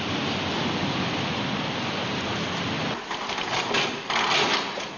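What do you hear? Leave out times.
A steady hiss of background noise.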